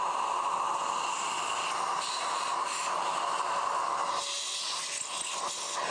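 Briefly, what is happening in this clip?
Shop vacuum running.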